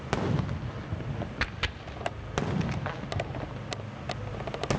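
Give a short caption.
Aerial firework shells bursting one after another.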